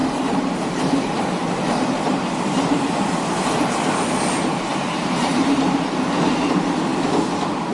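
Odakyu Railway electric commuter train running past close by: a loud, steady noise of wheels on the rails that swells just at the start and then holds.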